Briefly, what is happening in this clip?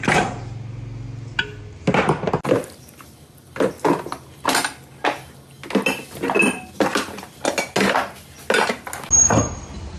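Metal motorcycle engine parts (gears, shafts and crankcase pieces) clinking and knocking together as they are handled and set down: a run of separate knocks and clinks.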